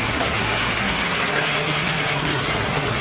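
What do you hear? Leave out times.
A procession of vintage farm tractors drives past one after another, their engines running steadily. The engine note shifts as each tractor goes by.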